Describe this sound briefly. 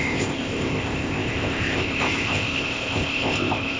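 Southeastern electric multiple-unit train running through the station.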